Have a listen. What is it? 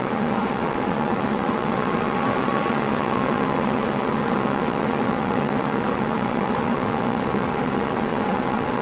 Sound effects > Other mechanisms, engines, machines
PC Ambient Sound
Sound created by me.